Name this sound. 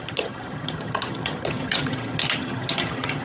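canvas handling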